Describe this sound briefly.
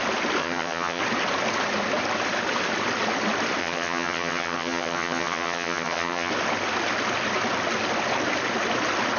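A stream flowing steadily, an even rush of running water.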